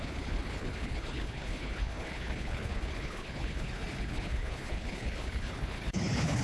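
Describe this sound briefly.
Steady rushing of water pouring through a dam's fully opened floodgates.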